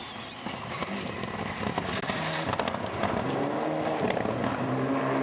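Rally car at full throttle on a gravel stage, the engine revving up and down through the gears, with several sharp cracks and gravel noise.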